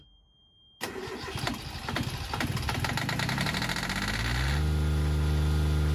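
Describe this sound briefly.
Yanmar 3GM30F three-cylinder marine diesel cranked from cold with its fuel system freshly bled.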